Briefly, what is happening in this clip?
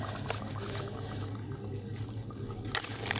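Hands squeezing and crumbling lumps of dry, gritty dirt, a dense, uneven run of crunching and crackling as the clods break apart and the crumbs fall into a plastic tub holding water.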